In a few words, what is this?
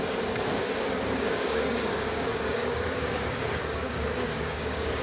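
honeybee swarm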